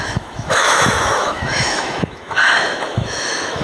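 A woman breathing hard and out of breath from climbing a steep path, with a few loud, hissing breaths, the strongest about a second in and another near three seconds.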